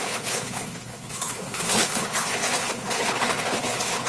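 Crackly rustling and crunching of snack packaging, a bag and a box dug into by hand while eating, in a quick irregular patter of small crackles.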